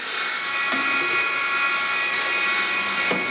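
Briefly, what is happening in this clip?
Circular rip saw for pallet planks, its blade running with a steady high whine and cutting wood in repeated passes. Each cut adds a harsh, hissy sawing noise.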